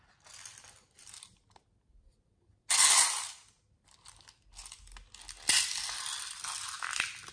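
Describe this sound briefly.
Small tin and plastic containers of slime toppings being handled: a series of sharp clicks, taps and short rattles.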